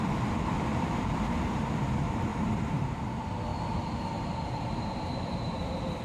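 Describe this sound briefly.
Kyoto Subway Tozai Line train heard from inside the car, running through a tunnel and slowing into a station.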